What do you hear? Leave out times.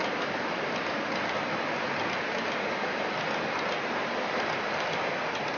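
OO gauge model trains running along the layout's track: a steady whirring rush of wheels and motors on the rails.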